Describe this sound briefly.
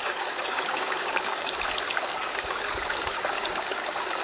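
River water flowing and trickling steadily.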